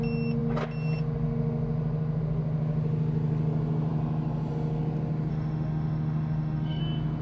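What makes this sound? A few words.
excavator warning beeper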